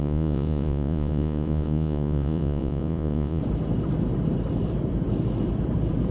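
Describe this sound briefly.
Boat engine running steadily, a low, even drone on the river.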